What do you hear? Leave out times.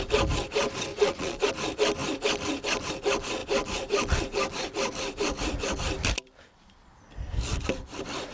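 Silky Gomboy folding Japanese pull saw cutting through a log by hand in quick, steady strokes.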